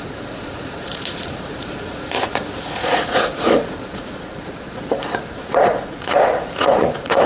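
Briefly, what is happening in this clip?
Chef's knife chopping scallion whites on a plastic cutting board.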